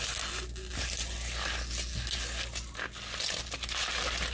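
Red adhesive vinyl sticker material being peeled off its backing and crumpled in the hand, a run of irregular crinkling and tearing crackles that is busiest near the end.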